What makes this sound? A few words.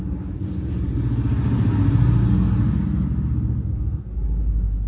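rumble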